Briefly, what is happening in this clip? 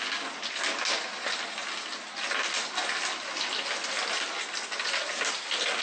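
A sharp click.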